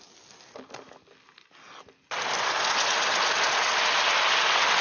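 Liquid frothing in a hot pan sizzling hard as lemon is squeezed into it, a loud steady hiss that starts abruptly a little over two seconds in. Before that there are a few faint clicks of handling.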